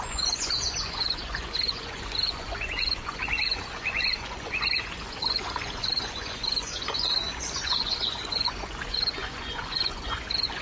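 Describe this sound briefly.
Wild birdsong.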